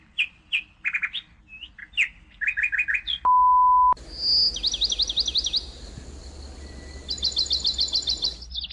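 Bird calls spliced together: a run of sharp chirps, then a steady high beep lasting under a second, then a different recording of birds giving rapid repeated trills in two bursts.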